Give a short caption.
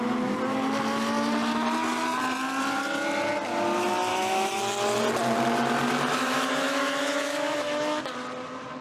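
GT3 race cars accelerating past one after another. Each engine's pitch climbs steeply and drops back at every upshift through the gears.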